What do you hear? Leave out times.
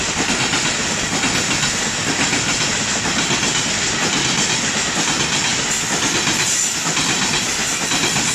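Long train of steel coal hopper wagons rolling past close by, its wheels clattering over the rail joints in a steady, repeating clickety-clack.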